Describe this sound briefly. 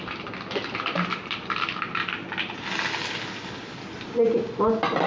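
Mustard seeds, cumin and curry leaves crackling in hot oil in a small steel tadka pan, with clinks of the steel pan and tongs.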